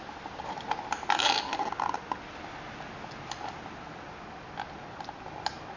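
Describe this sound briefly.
A drink sipped through a straw from a plastic cup.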